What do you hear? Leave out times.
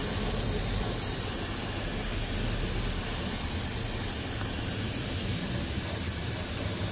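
Gravity-feed airbrush spraying paint: a steady hiss of compressed air that wavers in strength as the trigger is worked.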